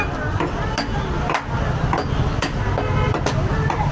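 Steel meat cleaver chopping goat offal on a wooden log chopping block, with sharp chops about two a second.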